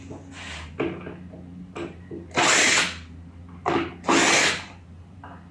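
Makita cordless impact driver running in two short bursts, about two and a half and four seconds in, the second louder, as it backs rusty screws out of an old wooden table base. A few light knocks of the tool against the wood fall between the bursts.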